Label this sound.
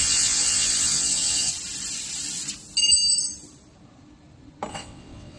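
laser cutter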